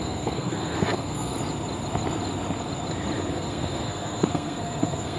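Crickets and other night insects trilling steadily, with scattered faint ticks through it.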